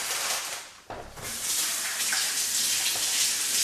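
Water running steadily, a rushing hiss that breaks off briefly about a second in and then runs on.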